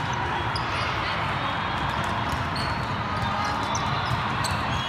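Busy volleyball tournament hall din: a steady wash of crowd noise from many courts, with scattered sharp smacks of volleyballs being hit and bounced.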